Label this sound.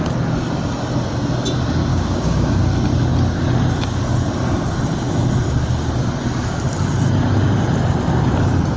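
boat engine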